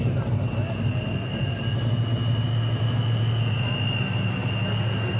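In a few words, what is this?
car engine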